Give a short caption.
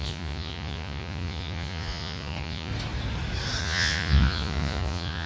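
Outdoor storm ambience: a steady low rumble with birds calling now and then.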